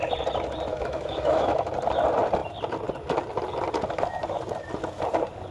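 Radio-controlled toy dump truck driving over gravel and grass: its electric drive motor and gearbox whine under a gritty crunch with many small rattling clicks.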